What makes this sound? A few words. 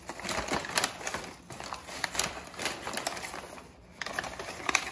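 paper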